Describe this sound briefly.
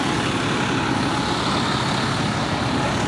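Diesel engines of parked fire engines idling, a steady low drone that grows gradually louder.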